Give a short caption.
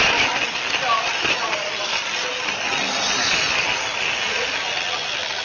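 A battery-powered toy train's small motor and gears run steadily, heard right on board.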